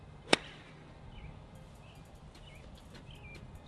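A golf club striking a plastic wiffle ball on a full swing: one sharp crack about half a second in.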